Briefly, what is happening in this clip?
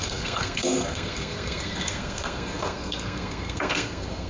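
Kitchen cupboard and containers being handled: a few knocks and clicks.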